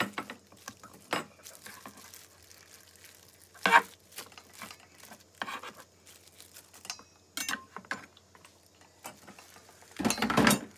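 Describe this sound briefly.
Kitchen knife slicing raw beef on a plastic cutting board: irregular taps and knocks of the blade against the board.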